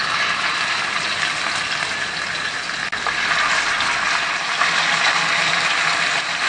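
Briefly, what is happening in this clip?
Chicken pieces sizzling in hot oil in a frying pan.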